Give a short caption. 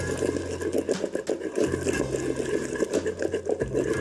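Wooden pestle mashing and stirring a thick, wet palm-oil and goat-brain paste in a mortar, a quick run of squelching, scraping strokes.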